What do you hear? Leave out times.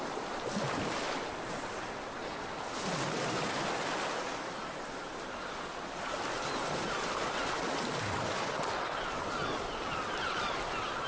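Sea waves washing onto a shore.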